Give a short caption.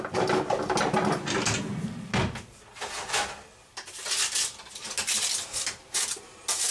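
Kitchen clatter.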